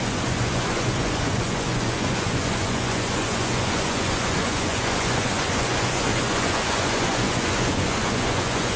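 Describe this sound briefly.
Niagara Falls: the water of the falls pouring down in a steady, dense rush with no breaks.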